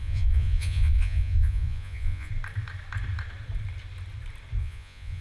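Table tennis ball clicking off bats and table in the last shots of a rally. A few seconds in it comes several more times in quickening succession, like a ball bouncing to rest.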